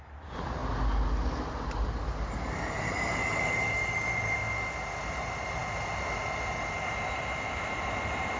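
Hot air gun switched on about half a second in, then blowing steadily with a rushing of air and a thin, steady whine, heating the bottom of a tin can of hardened PVC pipe cement to liquefy it.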